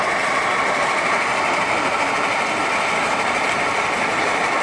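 KAMAZ truck's diesel engine running steadily at low revs as the truck creeps forward.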